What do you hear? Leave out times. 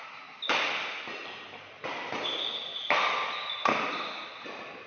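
Badminton rackets striking a shuttlecock in a rally.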